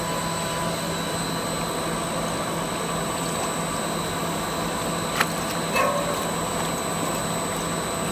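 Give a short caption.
Plastic tubing extrusion line running at its set screw speed: a steady machine hum with several constant tones.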